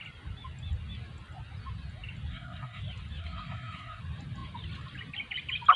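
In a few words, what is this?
airgun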